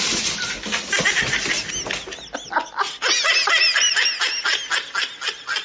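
A person laughing hard in a long run of quick repeated bursts, about four a second, louder and more tuneful in the second half.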